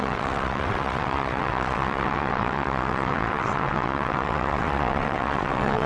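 Steady, unbroken urban background noise at a London Underground ticket machine: a continuous low rumble with hiss above it, and no single event standing out.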